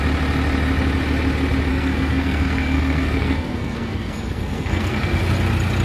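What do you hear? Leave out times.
Massey Ferguson 5245 tractor's diesel engine running steadily under way, heard from the driver's seat.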